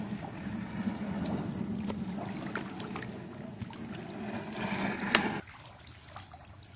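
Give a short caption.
Creek water sloshing and trickling around a person wading through it, with a few short splashes.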